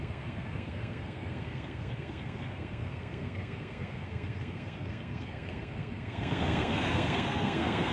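Rushing floodwater, a steady loud rush of water. About six seconds in it becomes louder and brighter with the rush of water pouring through opened dam spillway gates.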